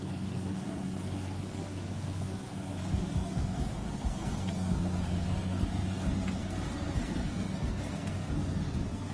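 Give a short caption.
Kubota DC70 rice combine harvesters running steadily while cutting rice: a diesel engine hum under the even noise of the cutting and threshing machinery.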